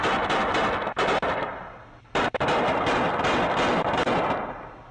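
Many gunshots in rapid succession picked up by a Ring doorbell camera's microphone, loud enough to distort. One volley dies away just under two seconds in, and a second volley starts a little later and fades out after about two seconds.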